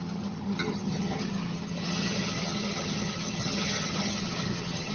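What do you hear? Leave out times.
Wooden spoon stirring a simmering tomato sauce in an aluminium pot on a gas burner, the sauce sizzling.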